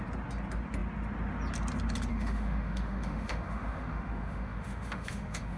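Scattered light clicks and taps of hand tools and brake parts being handled at a car's front brake caliper, over a steady low rumble.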